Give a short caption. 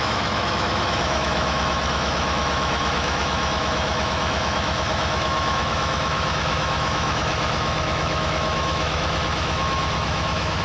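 Freightliner Class 70 diesel locomotive's GE PowerHaul V16 engine running with a steady low throb.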